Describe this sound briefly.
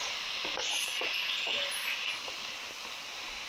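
Diced meat sizzling in a frying pan over a small fire, a steady hiss with scattered short knocks and scrapes as a spatula stirs it.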